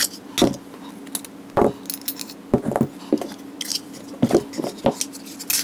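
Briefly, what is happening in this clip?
Handguns being taken apart by hand: irregular sharp metal clicks and clacks as slides, barrels and recoil springs come off the frames and are set down.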